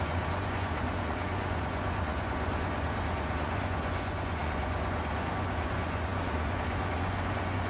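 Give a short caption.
Heavy truck's diesel engine idling steadily close by.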